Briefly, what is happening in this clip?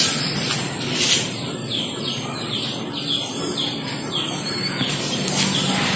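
Birds chirping.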